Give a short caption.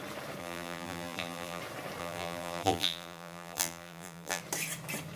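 Instant noodles simmering in a metal kadhai with a steady hiss.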